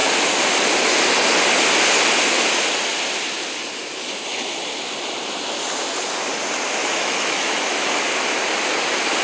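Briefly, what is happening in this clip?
Ocean surf breaking and washing up a sandy beach.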